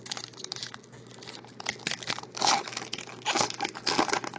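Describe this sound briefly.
Foil trading-card pack wrapper crinkling and tearing as it is ripped open by hand, with many irregular sharp crackles.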